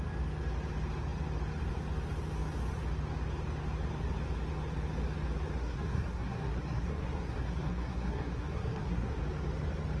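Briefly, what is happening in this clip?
Heavy diesel truck engine idling steadily with a deep, even hum.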